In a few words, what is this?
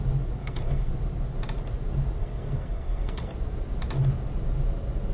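computer clicks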